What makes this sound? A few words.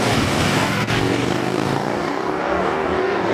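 motorcycle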